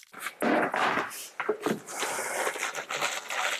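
A cardboard shipping box being opened by hand: a short rasp at the start, two thuds as the flaps are pushed open, then plastic wrapping crinkling and rustling as the wrapped pressure-cooker parts are lifted out.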